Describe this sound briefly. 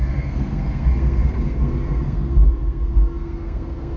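5-ton electric forklift truck driving, heard from inside its cab: a continuous low rumble of the drive and wheels, with scattered clicks and rattles.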